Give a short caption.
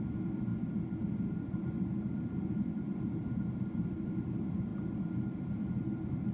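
Jet airliner cabin noise in flight: the steady, even roar of the twin jet engines and airflow heard inside the cabin from a seat over the wing, with a faint steady whine above it.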